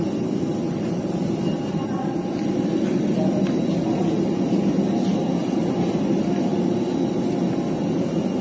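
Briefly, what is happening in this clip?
Steady drone of jet aircraft engine noise carried across from the apron.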